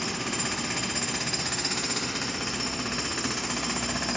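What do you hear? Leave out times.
Steady, rapid mechanical rattling from nearby machinery, with a low hum beneath it.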